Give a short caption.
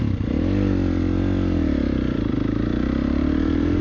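KTM dirt bike engine heard from on board while riding.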